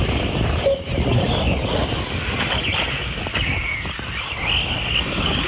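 Radio-control off-road buggies running on a dirt track, their small motors revving up and down in pitch, with a few sharp knocks.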